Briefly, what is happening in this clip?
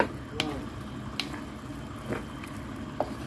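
Wooden spatula stirring and tossing pancit bato noodles in a wok, with irregular scrapes and knocks against the pan.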